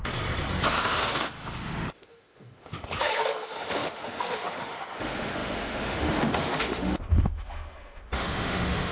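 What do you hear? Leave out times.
Car tyre rolling over objects on asphalt and crushing them: a run of crackling, crunching and popping across several short cuts.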